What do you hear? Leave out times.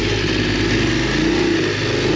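BMW F850GS parallel-twin motorcycle engine running under throttle while riding, its revs swelling and easing off several times.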